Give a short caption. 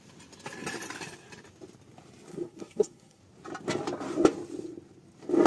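Household things being handled and rummaged through: rustling of plastic sacks and bags in several separate bursts.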